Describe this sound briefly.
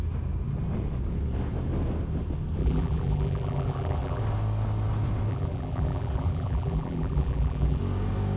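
Side-by-side UTV engine running hard, heard from on board, its pitch repeatedly rising and falling as the throttle is worked over the dunes.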